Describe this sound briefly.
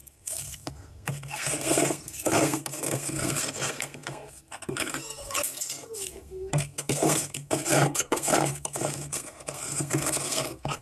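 A spoon scraping and crunching through thick built-up frost in a freezer in irregular strokes, with loose frost being scooped into a bowl.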